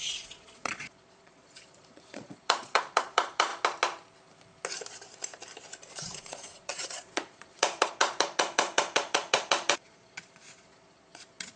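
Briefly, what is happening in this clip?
A finger rubbing ground coffee through a paper funnel into a reusable Cafissimo coffee capsule.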